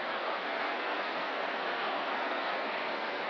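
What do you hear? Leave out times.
Ocean surf along a rocky coast, heard as a steady, even wash without distinct breaking waves.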